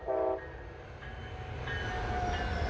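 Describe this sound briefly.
Amtrak Empire Builder passenger train passing close by.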